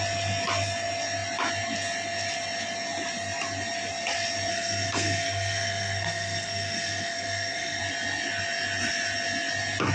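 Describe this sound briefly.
Wooden spatula stirring and scraping diced chicken in a nonstick frying pan.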